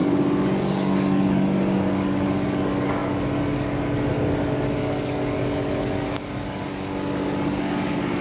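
Tube laser cutting machine running while it processes a rectangular steel tube: a steady machine hum with a few held tones over a hiss, dropping slightly about six seconds in.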